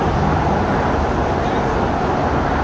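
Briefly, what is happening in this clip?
Steady low hum and rushing noise from aboard a cruise ship under way, mixed with road traffic on the causeway below.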